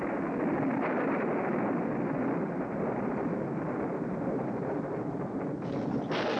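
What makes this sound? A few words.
wind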